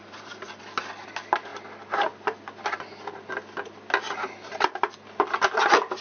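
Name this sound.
lathe gear cover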